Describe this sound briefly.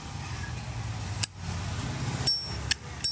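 Zippo lighter lid being flicked open and snapped shut over and over.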